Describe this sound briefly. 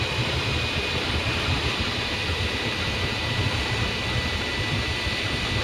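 Diesel engine of a road-rail Unimog running as it hauls three flat wagons along the track, with the wagons rolling on the rails. Steady throughout, easing off slightly as it moves away.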